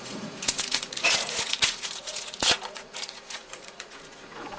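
A trading-card pack's wrapper crinkling and tearing as it is opened and handled: a run of irregular crackles lasting about three seconds, dying away near the end.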